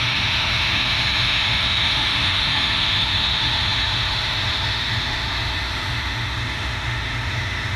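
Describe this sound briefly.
HO scale model locomotives running on track: a steady, hiss-like whir of motors, gearing and DCC sound-decoder locomotive sounds.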